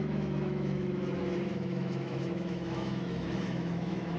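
Douglas DC-3's twin radial piston engines and propellers droning steadily as it flies past overhead.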